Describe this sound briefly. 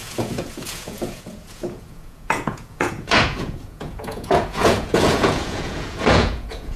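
Household handling sounds: a string of light wooden knocks and clicks.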